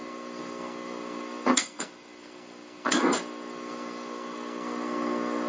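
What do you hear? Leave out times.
Steady buzz from the speaker of a 1960s Canadian Marconi portable vacuum-tube TV, a stack of even tones.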